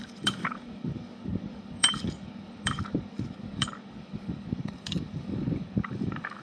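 A metal knife blade clinking against a ceramic bowl about six times while stirring dried crickets. A dry, crackly rustle runs between the clinks.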